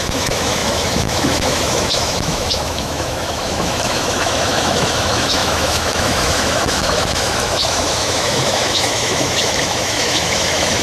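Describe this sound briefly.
Steady rush of shallow river water running over a gravel riffle.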